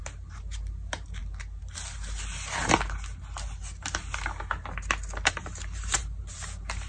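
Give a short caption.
Glossy Vogue magazine pages handled and turned by hand: irregular crinkling and rustling of paper.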